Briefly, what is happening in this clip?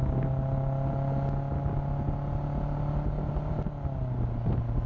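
Subaru Crosstrek's flat-four boxer engine heard through a Nameless Performance 5-inch muffler while driving. A steady exhaust drone at cruise creeps slowly up in pitch.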